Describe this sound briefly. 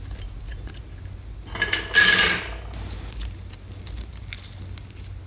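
Hands handling a plastic slime container and clear blue slime: scattered small clicks and taps.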